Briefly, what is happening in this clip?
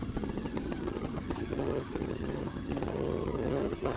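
Trials motorcycle engine running close to the microphone at low revs, with throttle blips and occasional knocks as it picks its way over rough ground.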